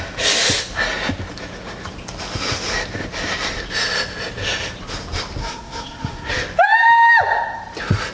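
A woman panting hard, quick breaths in and out in steady strokes, during a fast dumbbell arm workout. About six and a half seconds in she lets out one short, high, strained "ah" that rises and then holds before breaking off.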